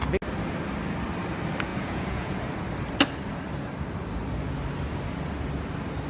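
Steady low background rumble, with a brief dropout about half a second in and a sharp click a little past halfway.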